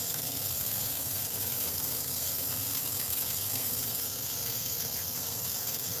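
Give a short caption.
Shower head spraying fine jets of water steadily into a washbasin, the water splashing on the basin bottom around the drain.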